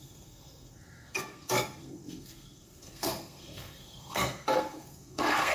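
A metal spoon knocking against the side of a nonstick pan as cooked rice is spooned in, six sharp clinks spread over the few seconds, the last one longer.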